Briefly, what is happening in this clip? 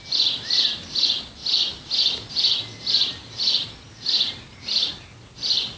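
A bird calling over and over.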